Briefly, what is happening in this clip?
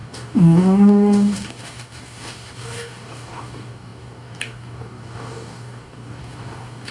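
Close-up eating sounds: chewing and soft mouth noises with small clicks of a fork, while a whole stewed maxixe is eaten.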